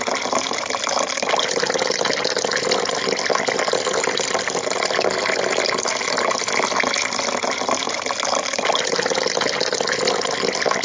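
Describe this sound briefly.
A thin stream of coffee pouring into a porcelain cup.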